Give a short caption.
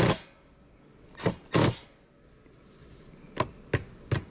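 Cordless driver with a T25 bit driving a large screw through a metal threaded tenon into cypress end grain. It comes as a series of short trigger bursts.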